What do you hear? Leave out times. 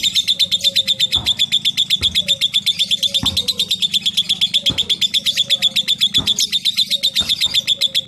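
Lovebird giving a long, unbroken ngekek: a very rapid, high-pitched chattering trill that runs on without a pause, with a few sharp clicks scattered through it.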